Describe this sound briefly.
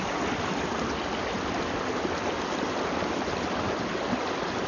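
Small mountain creek running steadily over a rocky bed in an even rush.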